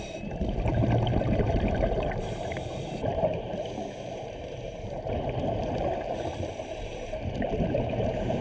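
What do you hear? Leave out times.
Scuba divers breathing through their regulators, heard underwater.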